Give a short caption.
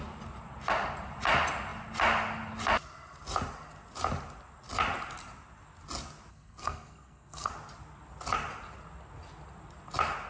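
Chef's knife slicing a cabbage wedge down onto a plastic cutting board.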